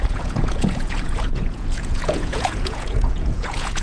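Wind buffeting the microphone over water slapping against the boat, with short splashes as a hooked crappie is scooped into a landing net.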